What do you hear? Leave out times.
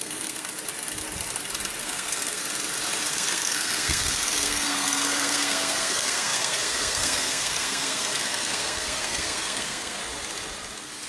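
KATO N-gauge 115 series model train running on the layout track: a steady whirring rattle of the motor and wheels on the rails.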